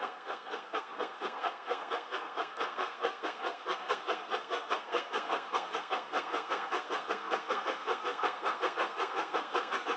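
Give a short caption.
Steam locomotive 34059, a rebuilt Bulleid Battle of Britain class three-cylinder Pacific, pulling away with a train: its exhaust chuffs in an even beat that quickens and grows louder, over a hiss of steam from the open cylinder drain cocks.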